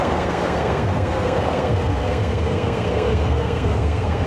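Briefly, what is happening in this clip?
Nankai 10000 series and 7100 series electric limited express train pulling into the station along the platform.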